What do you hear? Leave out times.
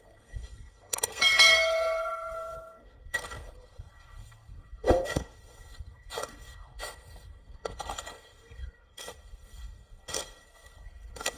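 Shovel scraping and scooping a wet mix in a steel wheelbarrow, with repeated scrapes and knocks.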